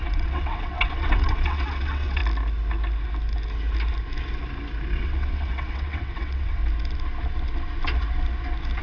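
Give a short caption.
Full-size truck driving on a dirt trail.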